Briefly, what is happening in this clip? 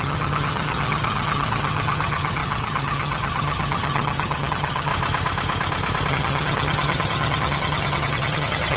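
Tractor engine running steadily at low speed, its firing pulses even throughout.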